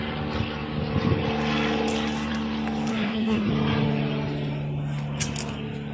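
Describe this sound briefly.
A steady engine or motor hum holding several even tones.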